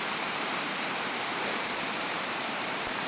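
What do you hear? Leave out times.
Steady rush of a waterfall and cascading creek running high after several inches of rain.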